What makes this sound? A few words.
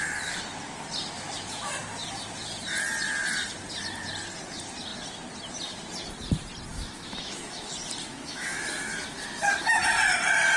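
rooster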